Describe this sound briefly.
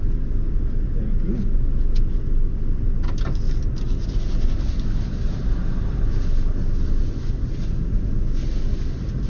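Parked car's engine idling steadily, heard from inside the cabin with a door open.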